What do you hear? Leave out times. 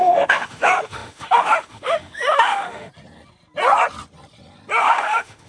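Dogs snarling, growling and barking in short, sharp outbursts, about a dozen through the stretch: a scuffle as one guards the food bowl from the others.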